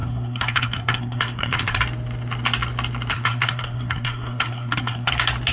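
Delete key on a CyberPowerPC keyboard tapped rapidly and repeatedly during boot to enter the BIOS: many quick key clicks, several a second, over a steady low hum.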